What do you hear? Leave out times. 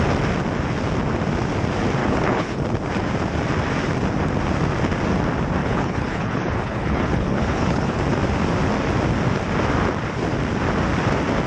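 Steady wind rushing and buffeting over the microphone of a camera on a moving snowmobile, mixed with the snowmobile running across the snow.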